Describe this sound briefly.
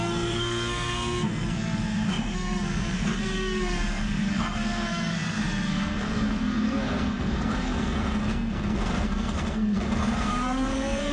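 Turismo Carretera race car's engine heard from inside the cockpit, run hard through the gears: its pitch climbs in each gear and drops sharply at each shift.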